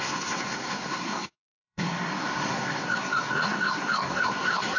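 Month-old puppies whimpering: a quick run of short, high, squeaky whines, several a second, starting about three seconds in. Before that the sound cuts out briefly for about half a second.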